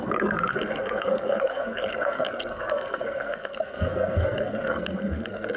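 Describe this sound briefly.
Water gurgling and sloshing, heard muffled through a camera held underwater, with irregular bubbling and splashing from snorkelers kicking their fins near the surface over a steady hum.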